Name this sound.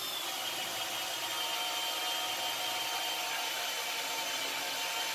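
cordless drill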